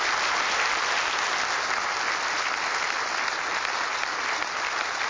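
Audience applauding: dense, steady clapping.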